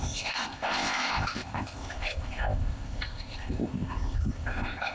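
Diesel engine of a working excavator running steadily, with scattered knocks and a short hiss about a second in.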